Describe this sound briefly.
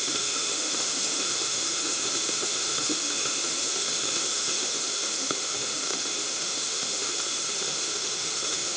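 Strips of pork fat frying in a wok: a steady sizzling hiss.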